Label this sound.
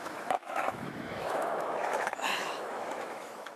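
skateboard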